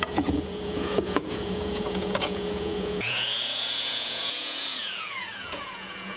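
Miter saw cutting a pressure-treated 1x4. Its motor starts with a sharply rising whine a little past halfway, runs loud through the cut, then the blade winds down with a falling whine. Before the cut, the board knocks and clicks as it is set against the saw's fence.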